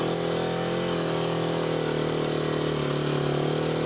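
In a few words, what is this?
ATV engine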